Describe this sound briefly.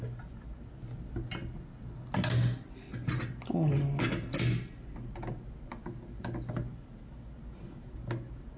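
Hand-operated button pin press being handled: scattered knocks and clacks of its plastic dies and base as they are turned and shifted by hand.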